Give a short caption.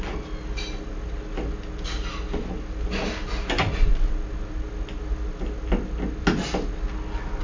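Irregular clicks and scrapes of a multitool's screwdriver turning a screw into a wall light switch.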